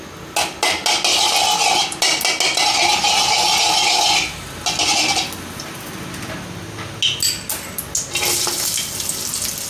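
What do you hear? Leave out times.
Hot ghee sizzling in an aluminium pan while a metal spoon scrapes and clinks against the pan as it is stirred. Chopped coconut pieces go into the ghee to fry.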